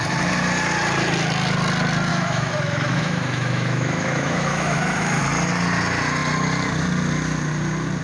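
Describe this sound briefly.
Motorcycle engine running as the bike is ridden back and forth over a pile of dried mustard stalks to thresh them.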